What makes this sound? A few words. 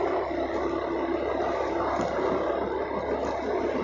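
motorcycle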